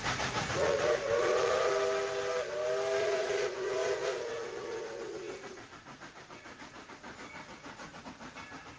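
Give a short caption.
Former White Pass & Yukon No. 70 steam locomotive working, its exhaust chuffing in a fast, even rhythm that grows louder as it nears.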